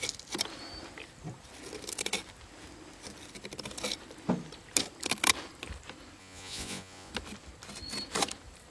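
Silver Stag fillet knife cutting along a scaled croaker's backbone on a plastic cutting board: faint, scattered clicks, crunches and scrapes of the blade through flesh and bone.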